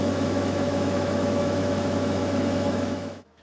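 Engine of a tractor-mounted pipe-puncture rig running at a steady speed, with a low hum and a steady whine over it; it stops abruptly shortly before the end.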